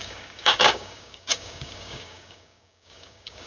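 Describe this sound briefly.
Paper planner stickers being peeled off their backing sheet and pressed onto notebook pages: intermittent rustles and a few sharp clicks, broken by two pauses of near silence.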